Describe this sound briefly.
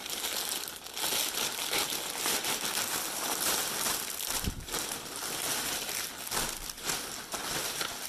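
Plastic shipping mailer and clear plastic bag crinkling and rustling as a package is torn open and unpacked, with a few sharp cracks of plastic.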